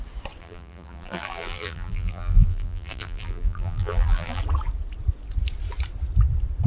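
Lake water splashing and sloshing as a collapsible water bag is dipped in and filled, in two bursts, about one and a half seconds in and again around four seconds, over wind rumbling on the microphone.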